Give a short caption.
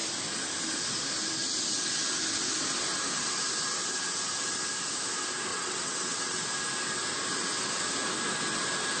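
Date washing and drying machine running: a steady rush of air from its drying blowers, blowing through the hoods over wet dates on the mesh conveyor, with a thin steady whine throughout.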